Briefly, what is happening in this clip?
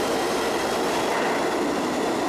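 R68 subway train at a station platform.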